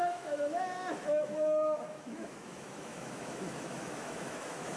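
Steady rush of falling water splashing down. For the first two seconds a voice calls out over it in drawn-out, wordless cries.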